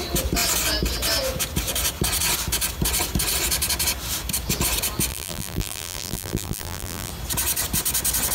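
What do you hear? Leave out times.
Sharpie permanent marker writing on paper: a steady run of short scratchy strokes as words are written out.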